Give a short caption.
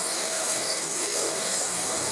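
50 W Raycus fiber laser deep-marking steel: a steady hiss and crackle of the beam burning into the metal.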